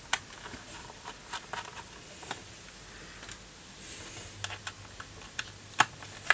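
Scattered light clicks and taps of hands handling a MacBook Pro's aluminium bottom case and tools on the bench, with one sharper click about five and a half seconds in.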